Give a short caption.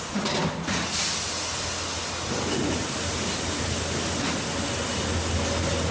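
Automatic packaging machine running.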